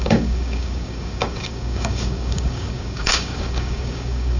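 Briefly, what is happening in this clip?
Small Phillips screwdriver backing screws out of a MacBook's AirPort card: quiet, scattered light clicks and ticks of the metal tip on the screws and hands on the case.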